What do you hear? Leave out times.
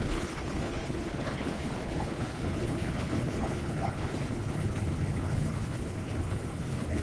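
Cabin noise inside a 2009 NABI 416.15 (40-SFW) transit bus under way: a steady engine and road rumble with a faint steady whine.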